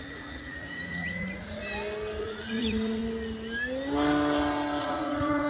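Distant drone of electric-powered 2-metre RC Cessna model planes' motors and propellers overhead, more than one pitch at once. About three and a half seconds in, the pitch rises and the drone gets louder as the throttle is opened.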